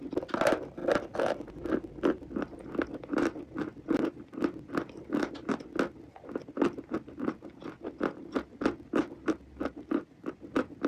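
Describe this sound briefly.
Close-miked chewing and wet mouth sounds of soft, sticky food.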